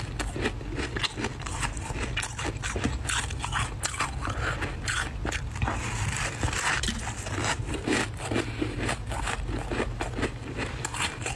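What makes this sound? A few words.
spoon scraping frost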